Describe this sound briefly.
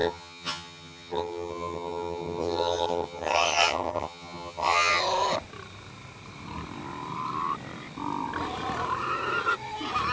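Pig-like squealing and grunting calls, a running string of pitched cries that rise and fall.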